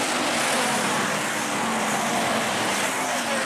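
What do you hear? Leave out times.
A pack of hobby stock race cars racing under power, many engines running together in a loud, steady din.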